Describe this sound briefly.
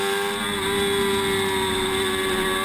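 Sport motorcycle engine running hard at high revs on a race track, its pitch holding high and dropping sharply several times at gear changes, with wind rushing past at speed.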